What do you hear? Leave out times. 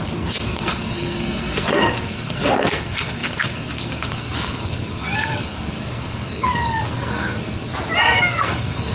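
Cat meowing.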